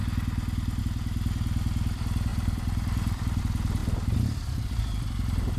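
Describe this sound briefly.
Kawasaki W650's air-cooled vertical-twin engine idling steadily through an early-type Nasert Trad aftermarket muffler with no catalytic converter.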